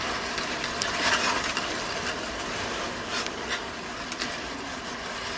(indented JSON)
{
  "title": "metal fence at Avebury stone circle crossing",
  "date": "2009-10-13 16:41:00",
  "description": "contact mics attached to a wire fence in Avebury catching wind and grass sounds.",
  "latitude": "51.43",
  "longitude": "-1.85",
  "altitude": "159",
  "timezone": "Europe/Tallinn"
}